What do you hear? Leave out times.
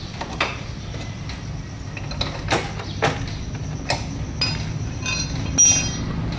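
Scattered metal clinks and knocks from tools working on a motorcycle's rear axle and chain adjuster.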